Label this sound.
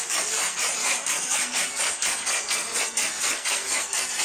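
power loom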